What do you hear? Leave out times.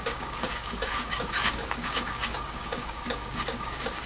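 Foam sponge brush rubbing gel stain onto a wooden cuckoo clock case, with a clock ticking steadily.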